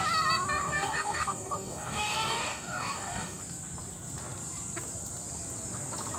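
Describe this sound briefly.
A flock of chickens clucking.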